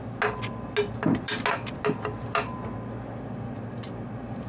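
Kitchenware being handled: a quick run of clinks and knocks over about two seconds, two of them with a short glassy ring.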